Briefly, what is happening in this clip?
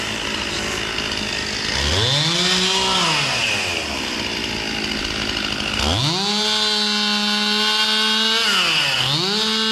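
Two-stroke chainsaw revved in bursts.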